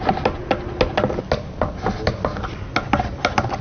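Hand ratchet wrench clicking in a quick, uneven series of sharp ticks, about four a second, as it tightens fuel-rail bolts down to 9 Nm. The bolts are cutting their own threads into the unthreaded inserts of a plastic intake manifold.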